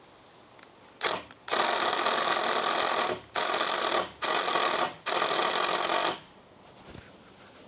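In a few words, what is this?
ratchet strap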